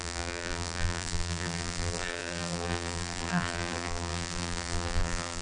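Mountain bike rolling along a leaf-covered dirt trail: a steady low rumble of tyre noise and wind on the mic, with scattered clicks and rattles from the bike.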